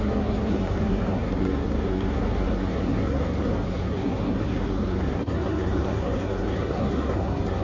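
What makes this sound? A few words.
lawn tractor engine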